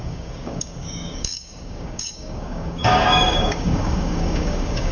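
Steel socket tools clinking against the engine during cylinder head bolt removal: three short, sharp ringing clinks, then a louder ringing metal clatter about three seconds in.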